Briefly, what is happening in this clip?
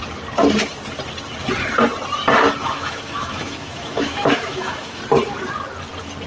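A spatula stirring chunks of chicken, potato and carrot in a frying pan.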